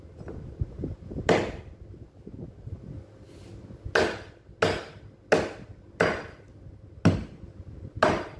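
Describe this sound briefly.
Meat cleaver chopping pork bones on a thick round wooden chopping block.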